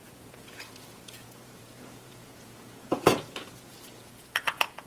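Small sharp clicks and taps of plastic as the front cover of a Canon EOS 60D camera body is worked loose and lifted off. A few clicks come about three seconds in, and a quick run of about six light clicks comes near the end.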